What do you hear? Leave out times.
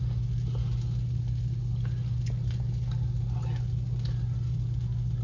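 Food sizzling in a frying pan, with scattered small crackles and pops, over a steady low hum.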